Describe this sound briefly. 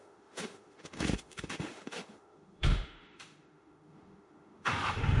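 Scattered knocks, clanks and rattles as a metal sawmill trailer is hand-rolled off wooden ramps onto snow.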